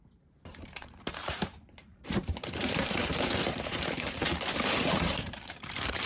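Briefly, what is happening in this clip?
Plastic snack wrappers and paper packaging rustling and crinkling as snacks are handled and unpacked from a parcel box.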